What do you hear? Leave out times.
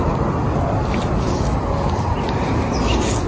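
Outdoor garden ambience.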